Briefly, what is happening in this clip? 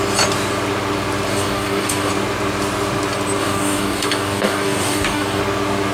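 Scattered light clicks, taps and clinks of metal fan parts being handled while the power cord is fed back through the fan housing, over a steady low hum.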